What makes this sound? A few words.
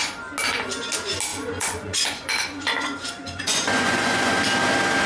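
hammer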